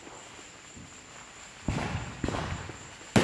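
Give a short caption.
Fireworks going off.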